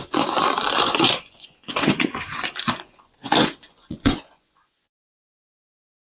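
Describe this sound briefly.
Packing tape on a cardboard box being cut and torn with a scratchy, tearing noise.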